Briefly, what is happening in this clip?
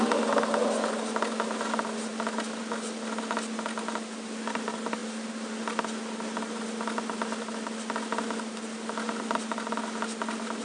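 Extra-fine steel nib of a Pilot Penmanship fountain pen scratching faintly across paper in short strokes as letters are written. Under it runs a steady low hum.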